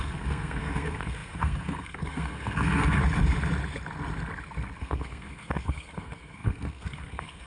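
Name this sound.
water splashing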